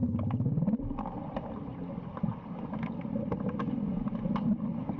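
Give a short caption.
Underwater hockey heard through an underwater camera: a steady muffled rumble and gurgle of water and bubbles, with sharp clacks now and then from sticks and the puck striking the tiled pool bottom.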